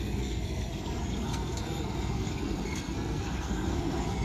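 Dasmesh 9100 combine harvester running steadily while it cuts and threshes paddy: an even, continuous engine-and-machinery noise.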